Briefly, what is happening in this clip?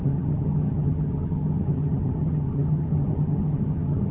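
Steady cabin drone inside an Airbus A350-900 in flight: the low, even rush of airflow and the Rolls-Royce Trent XWB engines heard from a passenger seat.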